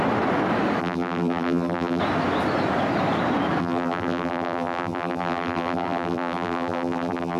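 Jet engine noise from a Boeing 737-800's CFM56-7B turbofans as the airliner climbs away after takeoff, a steady rushing sound that fades slowly as it gains distance.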